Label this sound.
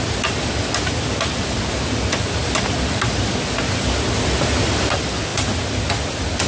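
machete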